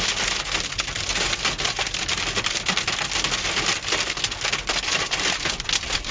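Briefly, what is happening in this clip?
Hail and heavy rain hitting a car's roof and windshield, heard from inside the car: a continuous, dense clatter of hard impacts over the hiss of the rain.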